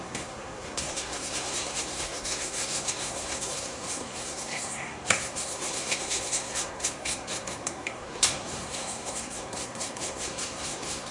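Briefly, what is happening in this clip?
Steel wire brush scrubbing a red-hot forged rebar disc held in tongs on the anvil, in several bouts of rapid scratchy strokes.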